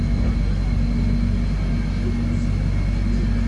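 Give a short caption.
Steady running noise heard inside the carriage of an electric airport train moving at speed: a deep rumble with an evenly pulsing hum and a faint, steady high whine.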